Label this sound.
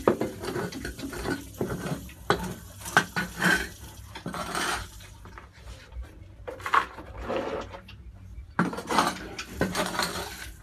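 porcupine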